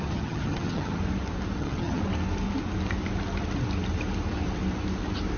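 A large batch of yakisoba noodles and cabbage sizzling steadily on a hot iron griddle, with scattered small pops and crackles. A low steady hum runs underneath.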